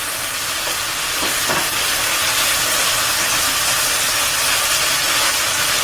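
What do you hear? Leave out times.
Ground beef and onions sizzling steadily in a skillet while a wooden spoon stirs them, with a few light knocks of the spoon against the pan.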